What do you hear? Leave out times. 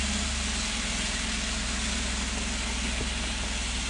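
Volvo L70F wheel loader's six-cylinder diesel engine running loud and close, its pitch rising and falling as it is revved up and down.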